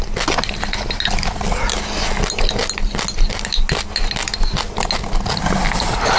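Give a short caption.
Close-miked crunchy chewing of a mouthful of mixed seeds and grains in yogurt: a dense run of small, irregular crackling crunches. At times a metal spoon scrapes against the glass mug.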